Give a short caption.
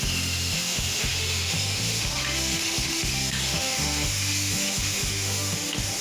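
Ground onion, garlic, ginger and lemongrass paste sizzling in hot oil in a wok.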